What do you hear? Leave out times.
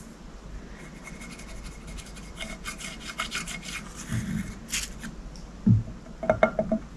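Hands rubbing and sliding along two planed wooden boards stacked face to face.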